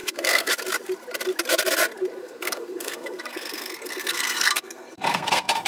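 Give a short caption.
Sheet steel clanking and rattling as it is bent by hand on a homemade bending brake, with irregular metal knocks and scrapes.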